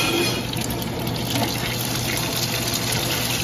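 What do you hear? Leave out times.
Milk balls frying in a deep fryer, the hot oil sizzling and bubbling steadily over a low hum.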